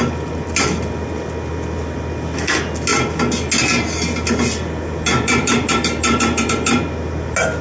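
Metal utensils clinking against a metal pot while pasta is reheated in boiling water: a series of sharp clinks, with a quick run of them around the middle and a louder one near the end, over a steady low hum.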